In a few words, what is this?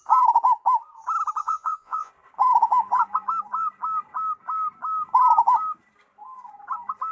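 zebra dove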